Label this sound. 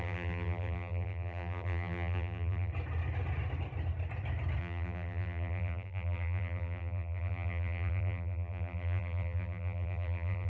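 car engine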